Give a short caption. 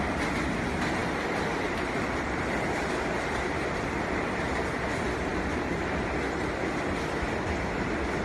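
New York City subway train pulling into an underground station.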